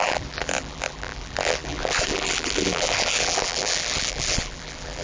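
An animal biting and chewing grass close to the microphone: a run of irregular crunchy snaps and rustles that dies down about four and a half seconds in.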